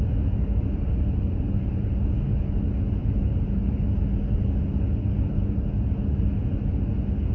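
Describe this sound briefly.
Steady low rumble of a container ship under way, with a constant hum running through it from the ship's engine and machinery.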